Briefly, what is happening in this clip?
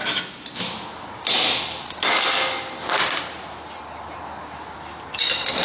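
Hammer and steel hand tools striking and clanking on a truck's rear axle hub: a quick run of sharp metal knocks, a lull with a steady low hum.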